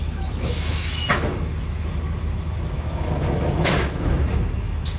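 Semi truck's diesel engine idling steadily, with several sharp clicks and knocks over it, the loudest about four seconds in.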